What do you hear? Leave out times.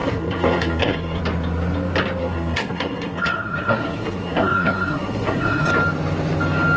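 1993 Caterpillar 320L excavator's Caterpillar 3066 six-cylinder diesel running, its note shifting several times as the hydraulics work, with intermittent clanks and knocks from the machine.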